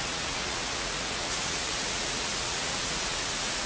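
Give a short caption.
Steady pink noise test signal.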